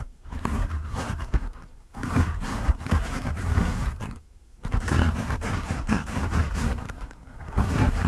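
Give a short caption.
Fingertips rapidly scratching a foam microphone windscreen, heard close on the mic as rough scratching with a deep rumble.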